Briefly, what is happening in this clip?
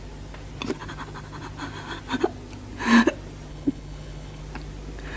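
A woman sobbing: short broken gasps and whimpering breaths in irregular bursts.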